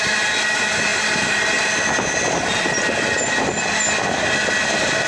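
Empty steel coal hopper cars of a freight train rolling past on the rails, a steady rumble and rattle with a faint ringing. From about two seconds in until near six seconds there is a run of sharper clanks and bangs, with a couple of brief high squeals among them.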